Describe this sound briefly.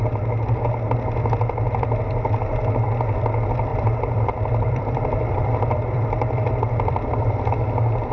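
Steady rumble of wind and road vibration picked up by a GoPro Hero 4 mounted on a bicycle's handlebar while riding on a wet road. Loud and even throughout.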